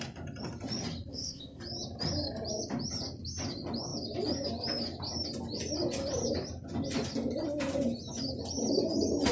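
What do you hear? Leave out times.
Pigeons cooing.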